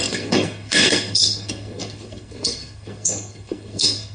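About eight irregular metal clinks and clicks as the steel blades and wrench are handled under a Honda HRX217 mower's deck during a blade change.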